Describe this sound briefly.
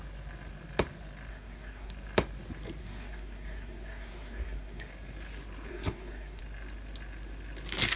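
A wooden stamp block pressed by hand onto a plastic laminating pouch: faint, scattered small clicks and creaks from the block and film under the hands over a low steady hum.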